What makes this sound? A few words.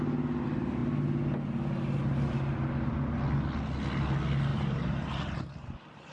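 vehicle engine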